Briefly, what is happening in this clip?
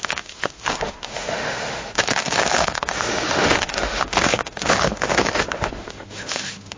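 Birch bark being peeled and torn away from a birch trunk in sheets: crackling, crinkling and tearing in several spells with short pauses.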